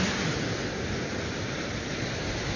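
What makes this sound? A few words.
ocean waves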